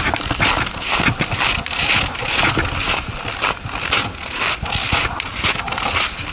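Footsteps crunching in snow at a steady walking pace, about two steps a second.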